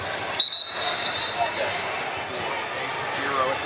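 Busy wrestling-arena ambience, with voices calling out around the hall. About half a second in, a referee's whistle blows one steady high note for about a second.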